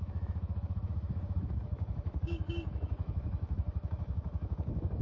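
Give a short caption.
Motorcycle engine running steadily at low speed, a dense, fast low throb.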